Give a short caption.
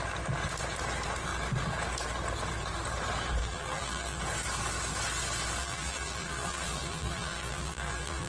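Penne in cream sauce sizzling in a frying pan while being stirred with a plastic spoon, with occasional light knocks of the spoon against the pan. The sizzle slowly dies down, the burner having just been switched off.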